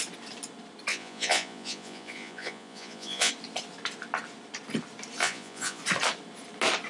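Paper cards and small packets being handled: scattered light rustles and taps, with a sharper tap near the end.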